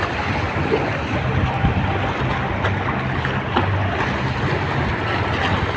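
Choppy river water sloshing and lapping at the embankment edge, a steady wash with a low hum underneath.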